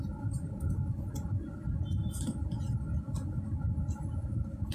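Playing cards being drawn from a deck and handled on a wooden table: a few short, light clicks and slides of card stock, over a steady low rumble in the background.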